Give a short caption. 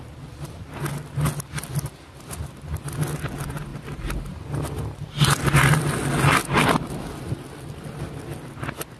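Hundreds of small neodymium ball magnets clicking and crackling against one another in irregular bursts as a flat sheet of them is peeled up, rolled over and pressed back down.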